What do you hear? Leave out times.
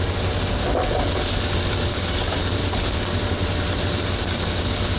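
Sliced onions sizzling in hot oil in a frying pan as they are dropped in by hand.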